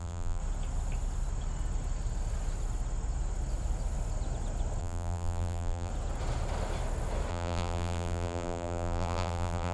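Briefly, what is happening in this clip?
High, repeated chirping over a low rumble.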